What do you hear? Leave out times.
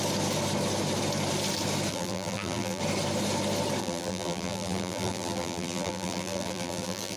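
A stream of water running steadily while a glass is rinsed under it, over a steady low hum.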